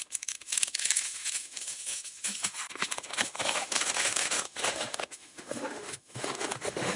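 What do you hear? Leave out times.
Paper packaging being handled: rustling and crinkling of shredded paper filler and a cardboard mailer box as gloved hands press the contents down and close the box.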